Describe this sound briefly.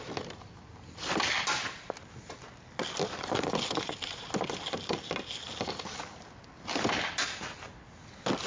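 A Bauer Total One NXG hockey stick's blade scraping and clicking on hard outdoor ice as pucks are stickhandled.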